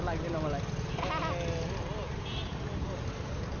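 A young man's voice speaking a few short phrases in the first half, over a steady low rumble of outdoor street noise.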